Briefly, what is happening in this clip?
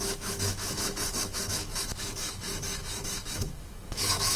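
Charcoal stick scratching and rubbing across medium-surface sketch paper in quick strokes as a portrait is drawn, with a few brief pauses.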